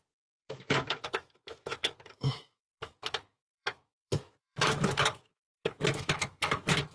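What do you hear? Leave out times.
A Suburban SDS2 drop-in glass cooktop with stainless trim being seated and shifted by hand in its countertop cutout: a string of irregular knocks and thunks, with a few short scraping stretches.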